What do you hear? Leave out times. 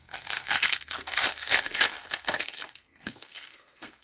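Foil football trading-card pack wrappers crinkling and being torn open by hand, in two bouts.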